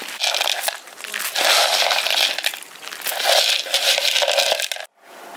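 Dry corn kernels rattling in a plastic bowl and spilling onto the ground as chickens are fed, in several rushing swells. The sound cuts off abruptly about four and a half seconds in.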